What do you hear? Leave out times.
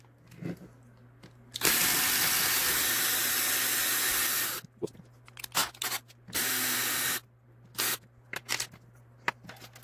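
A cordless drill runs in several short bursts against a 3D-printed plastic servo mount.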